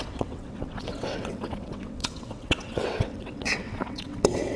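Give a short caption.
Close-up wet chewing and mouth clicks of a man eating fried meatball crab, irregular smacks and bites, with a fork tapping and scraping on the ceramic plate.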